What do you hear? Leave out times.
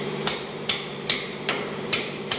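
A hammer striking a steel chisel in quick runs of sharp metallic taps, with short pauses between runs, bending out the locking-disc tabs on the lock nuts of a marine diesel engine's chain-tightener bolt. A steady background hum runs underneath.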